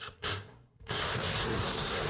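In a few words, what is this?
impact driver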